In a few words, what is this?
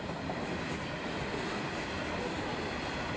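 freight train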